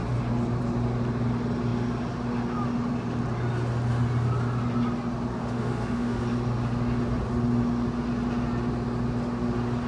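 Steady low machinery hum that never lets up.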